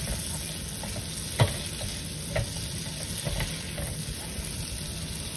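Minced garlic sizzling in melted butter in a frying pan while a silicone spatula stirs it, with a few light knocks of the spatula against the pan.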